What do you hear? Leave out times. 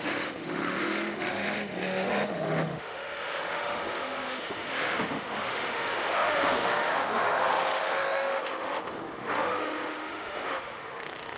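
A customized 1949 Ford's engine revving hard, its pitch climbing and dropping again and again as it accelerates and lets off, with tyre skidding on loose dirt underneath.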